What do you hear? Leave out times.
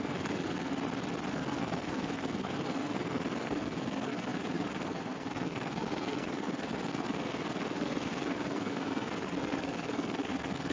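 Helicopter cabin noise in flight: the steady rumble and whine of the turbine engine and rotors.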